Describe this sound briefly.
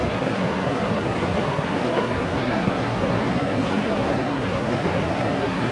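Steady rush of whitewater rapids churning through a canoe slalom course.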